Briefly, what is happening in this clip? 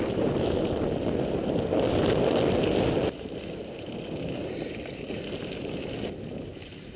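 Mountain bike riding over a dirt track.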